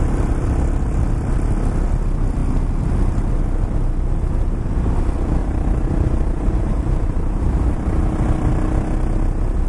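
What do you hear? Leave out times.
Kawasaki KLR 650's single-cylinder engine running steadily under way, heard from the rider's position, mixed with road and wind noise.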